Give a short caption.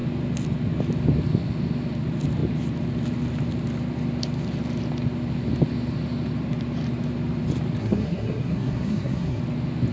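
Steady low rumble of wind buffeting the microphone, with a constant low hum underneath.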